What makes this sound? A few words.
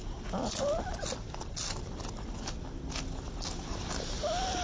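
chickens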